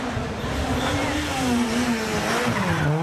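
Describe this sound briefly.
Rally car engine.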